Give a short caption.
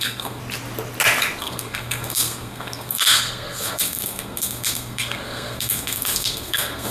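Boiled crawfish shells cracked and peeled apart by hand, close up: irregular sharp crackles and snaps that come in clusters, with quiet gaps between them.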